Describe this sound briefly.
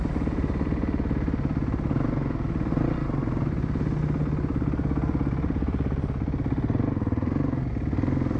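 Yamaha WR450F supermoto's single-cylinder four-stroke engine running under the rider as it is ridden, the engine note shifting with the throttle.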